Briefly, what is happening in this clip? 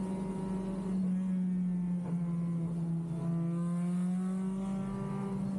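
Race car engine heard from inside the cabin, running under throttle.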